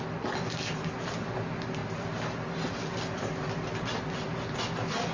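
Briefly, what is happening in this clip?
Scissor blade slitting the packing tape along the seams of a cardboard record mailer box.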